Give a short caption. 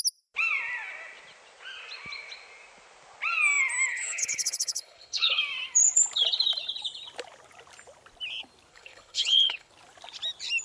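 Birds chirping and calling: a run of short, high chirps and whistled calls, many falling in pitch, with brief pauses between them.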